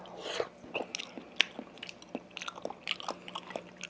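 A person chewing a mouthful of raw salmon sashimi, close to the microphone: a run of short, irregular mouth clicks.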